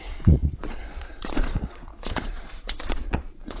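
Footsteps on a forest floor, irregular crunching and crackling of twigs and needle litter underfoot, with scattered sharp snaps.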